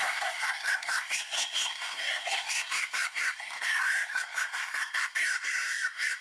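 Loud, high-pitched giggling laughter in quick repeated bursts, starting abruptly about a fifth of half a second in after a moment of silence.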